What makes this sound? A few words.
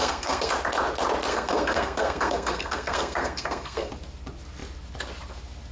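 applause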